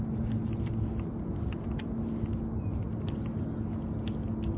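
Electric bow-mounted trolling motor humming steadily, dropping out briefly once or twice as it is switched on and off, over a low rumble with scattered light clicks.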